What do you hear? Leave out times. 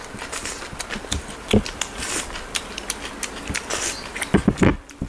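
Close-miked eating sounds of two people eating sweets and curd by hand: irregular wet lip smacks and chewing. There are a few sharper clicks.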